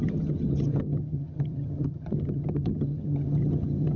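Water lapping and gurgling against a kayak hull, with a steady low rumble of wind on the microphone and scattered small knocks and clicks.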